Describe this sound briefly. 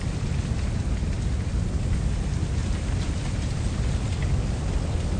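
Mistral wind blowing through a dense stand of dry giant reed (Arundo donax, 'Canne de Provence'): a steady rustling hiss of the leaves and stems, scattered with small clicks, over a low rumble of the wind.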